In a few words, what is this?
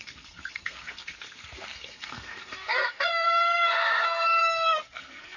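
rooster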